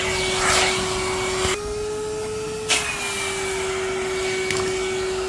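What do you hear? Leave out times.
Numatic tub vacuum cleaner running with a steady motor whine and rush of air.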